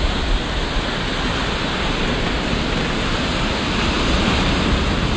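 Steady rushing noise of ocean surf along the shore, with wind on the microphone.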